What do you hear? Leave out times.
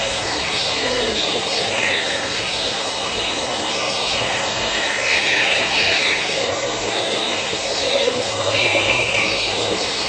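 Forest ambience: many birds calling and chirping at once, short overlapping calls scattered over a steady background hiss.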